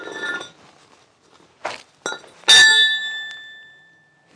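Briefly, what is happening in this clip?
A hammer knocking steel cross pieces into place against a trailer's steel frame.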